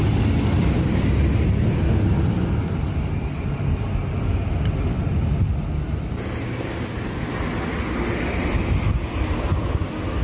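A city bus's engine rumbling as it pulls away from a stop, mixed with street traffic noise. The sound shifts abruptly about six seconds in, becoming lighter in the low rumble and hissier.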